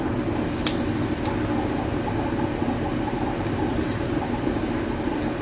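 Steady low room hum, with one sharp click about half a second in.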